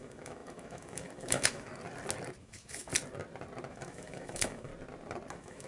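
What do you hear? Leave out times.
Plastic ball rolling around the circular plastic track of a cat toy, knocked by a cat's paw, with irregular sharp clicks as it strikes the track's rim between stretches of rolling.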